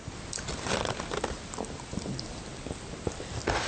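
Fork scraping and tapping against a foam takeout container, with quiet chewing between. There is a noisier scrape about half a second in and one sharper click near the end.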